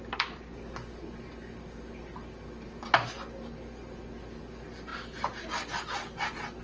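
Large kitchen knife cutting a slab of pork belly on a bamboo cutting board. A few light knocks on the board and one sharp knock about two and a half seconds in are followed near the end by a quick run of short back-and-forth sawing strokes, about four or five a second.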